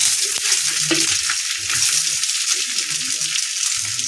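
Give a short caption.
Smokies and sausages sizzling steadily in hot oil in a frying pan, with small clicks of metal tongs against the sausages and pan as they are turned.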